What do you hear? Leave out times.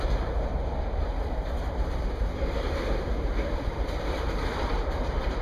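Loaded tank cars of a CSX oil train rolling past, their steel wheels running on the rails in a steady noise.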